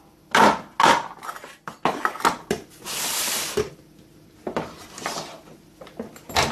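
Aluminium ingots knocking and clinking as they are set into a metal muffin tin, a string of sharp separate clacks. About three seconds in, a short scraping slide as a metal crucible is lowered into the top of a coffee can furnace, then more light clinks.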